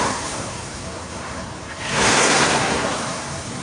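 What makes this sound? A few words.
ocean waves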